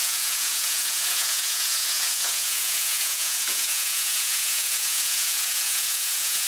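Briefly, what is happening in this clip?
Torpedo scad shallow-frying in hot oil in a nonstick pan, with a steady sizzle.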